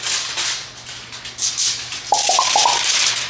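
Aluminum foil crinkling and crackling as its sides are folded up by hand. About two seconds in, a quick run of four or five short, high notes is the loudest sound.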